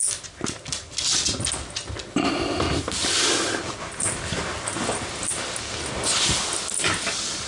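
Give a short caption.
A small dog moving about in a soft fabric pet house.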